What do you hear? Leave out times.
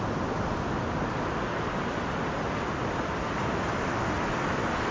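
A car driving, with steady road and wind noise.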